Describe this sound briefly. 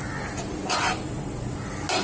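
Scattered clinks and knocks of a stainless steel pot and utensils, about seven in all.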